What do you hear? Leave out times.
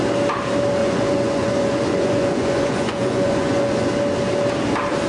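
Sheet-feeding machinery on a printing line running loudly: a dense, steady clatter with one constant humming tone and a few faint clicks.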